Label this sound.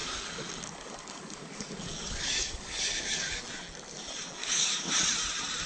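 fishing reel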